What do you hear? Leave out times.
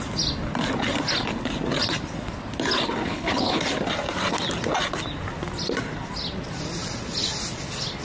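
Sparse clinks and knocks of utensils on a metal cooking pot.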